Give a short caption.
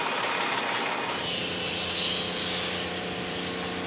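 Ready-mix concrete mixer truck running steadily while discharging concrete down its chute, with a steady whine over the engine noise and a couple of sharp knocks.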